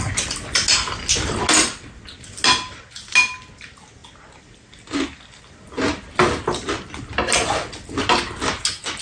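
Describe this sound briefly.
Two people eating fried chicken: wet chewing and mouth sounds with scattered sharp clicks and taps of hands and utensils against a metal tray and a cardboard box.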